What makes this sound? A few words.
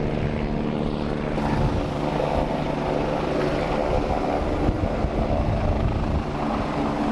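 aircraft engine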